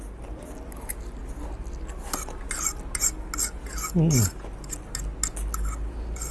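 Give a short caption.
Fork clinking and scraping on a ceramic plate while a person eats and chews fried instant noodles, with many small clicks.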